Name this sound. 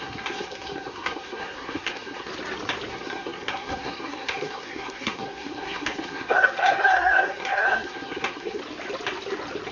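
rooster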